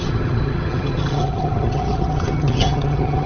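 Tarot cards being handled as the next card is drawn from the deck: faint rustling and sliding of card stock, with one sharp click about two and a half seconds in.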